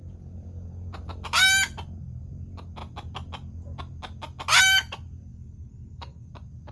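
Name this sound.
rooster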